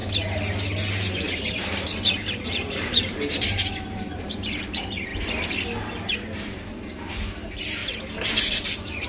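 Budgerigars chattering: a continuous stream of short chirps and warbles from several birds, with a louder burst of calls about eight seconds in.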